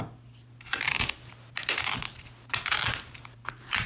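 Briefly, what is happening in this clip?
Pink moldable play sand crunching as a cylinder presses it down and grinds it against a glass mirror, in a string of crunches with short pauses between.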